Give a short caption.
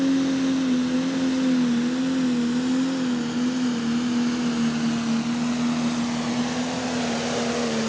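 Pro Stock pulling tractor's turbocharged diesel engine: a steady lower note.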